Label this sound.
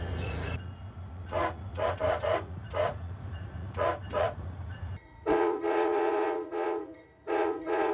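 train horn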